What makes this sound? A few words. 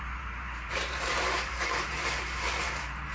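handling noise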